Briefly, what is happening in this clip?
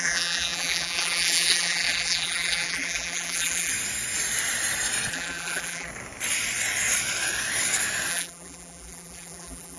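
Surgical suction drawing pericardial fluid through a multi-holed suction tube.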